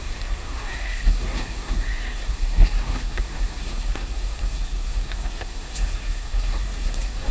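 Choppy waves slapping and lapping against the hull of a bass boat under a steady low rumble, with scattered light clicks from handling the rod and reel.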